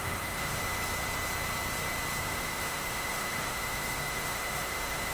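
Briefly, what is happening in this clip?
Steady background hiss with a low hum and a thin, constant high-pitched whine: room tone and recording noise.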